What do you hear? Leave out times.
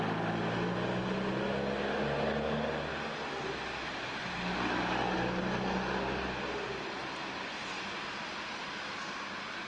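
DAF truck's diesel engine accelerating hard as the truck pulls away. The revs climb and drop back with each of several upshifts.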